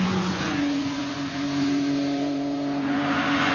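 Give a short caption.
BMW cars driving past at speed on a race track, one after another. Their engine notes step and glide up and down in pitch as they rev and shift.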